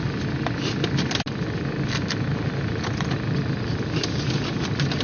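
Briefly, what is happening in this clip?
A steady low mechanical hum throughout, with scattered sharp clicks and crackles of eating from a takeout food container.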